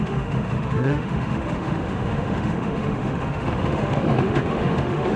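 Ride-on miniature toy train running along its narrow-gauge track, giving a steady mechanical running noise.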